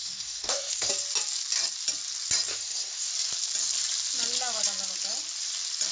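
Sliced onions, green chillies and freshly added tomatoes sizzling in hot oil in a metal kadai while being sautéed, with a metal spoon scraping and clicking against the pan as it stirs. Sharp knocks of the spoon stand out about two and four and a half seconds in.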